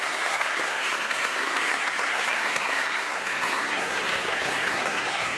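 Lecture-hall audience applauding steadily, a sustained clatter of many hands clapping.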